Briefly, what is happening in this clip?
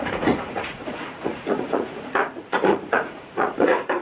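A homemade replacement throat plate scraping and rattling against a table saw's top as it is slid and worked into the blade opening.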